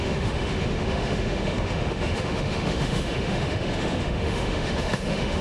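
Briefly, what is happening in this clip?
Steel wheels of a railway wagon rolling on the rail, heard close up beside the wheel: a steady, loud metallic rolling noise.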